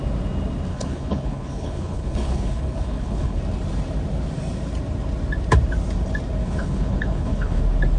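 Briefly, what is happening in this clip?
Inside a car, a low engine and road rumble runs throughout.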